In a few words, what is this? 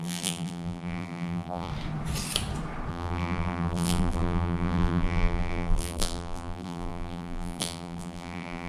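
scissors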